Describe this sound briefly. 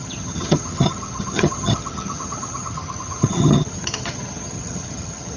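A cleaver knocks sharply on a wooden chopping board as it cuts bell peppers: a dozen or so single knocks at uneven intervals. Under them runs a steady high-pitched insect drone.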